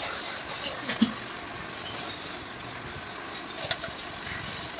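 Plastic parts being pushed and twisted together by hand: two short, high squeaks, one at the start and one about two seconds in, with a few light clicks.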